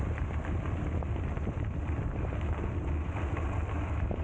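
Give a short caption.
Steady wind rush and low rumble on the microphone of a camera riding on a mountain bike, with a few scattered clicks and rattles.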